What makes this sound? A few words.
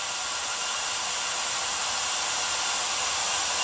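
hand sanding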